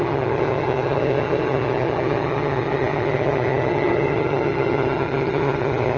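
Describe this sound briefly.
Cabin noise inside a JR KiHa 11 diesel railcar under way: a steady low rumble.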